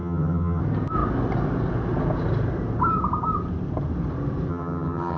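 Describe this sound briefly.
Zebra dove (perkutut) singing.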